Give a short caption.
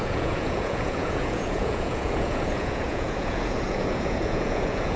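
Steady rush of turbulent water churning below a dam spillway.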